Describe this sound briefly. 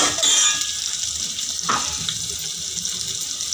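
Chopped capsicum and onion sizzling in hot oil in a stainless steel pot, with a steel ladle scraping and clinking against the pot as they are stirred.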